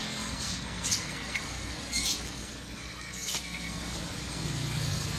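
A few short, high chirps from caged birds over a steady low traffic rumble. A motor vehicle grows louder near the end.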